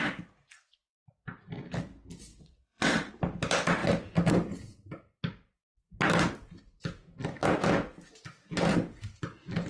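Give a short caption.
Chef's knife chopping a bar of white chocolate on a wooden cutting board: a run of sharp thunks as the blade cuts through onto the wood, in several bursts with short pauses between.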